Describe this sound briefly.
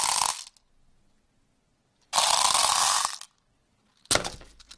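Toys being handled and squeezed.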